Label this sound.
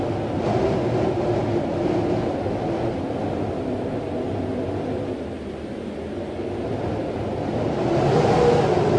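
ambient drone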